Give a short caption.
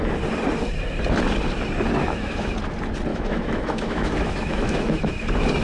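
Specialized Enduro mountain bike descending dirt singletrack: tyres rolling over dirt and roots, the bike rattling and knocking over bumps, with wind rumbling on the helmet-mounted microphone. A high steady buzz comes and goes, typical of the rear hub while coasting.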